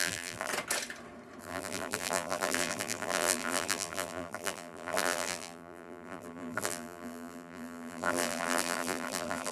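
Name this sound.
ice dispenser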